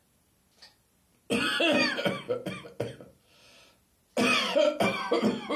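A person coughing in two hacking fits, the first about a second in and the second just before the end, each a quick run of harsh coughs.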